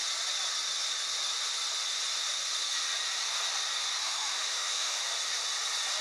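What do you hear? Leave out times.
Sawmill band saw ripping a long wooden plank lengthwise: a loud, steady rushing hiss with a high whine held throughout.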